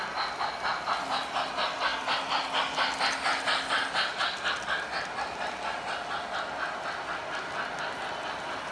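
Model freight train rolling past close by, its wheels clicking rhythmically over the track at about four or five clicks a second. The clicking swells about one and a half seconds in and then eases off as the cars go by, over a steady running hum.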